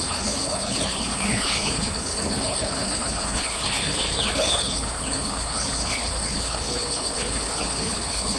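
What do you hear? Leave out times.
Steady, high-pitched insect drone running throughout, with short bird chirps scattered here and there.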